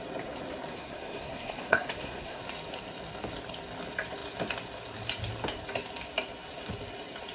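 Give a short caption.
Fish-ball paste cooking in a pot on the stove, a steady hiss with crackles, while a spoon scrapes and clinks as more paste is scooped from the container and dropped in. Sharp clinks stand out a few times over the hiss.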